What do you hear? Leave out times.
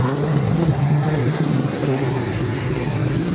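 A field of dirt modified race cars running on a dirt oval, their V8 engines blending into one loud, steady roar.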